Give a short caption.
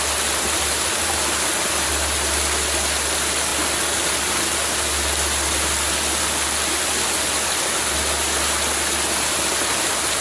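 Mountain river rushing steadily over rocks.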